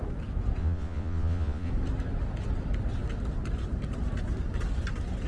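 Steady low rumble of wind buffeting the microphone, with faint crunching footsteps on a gravel path.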